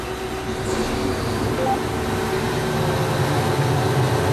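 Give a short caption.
A sharp knock.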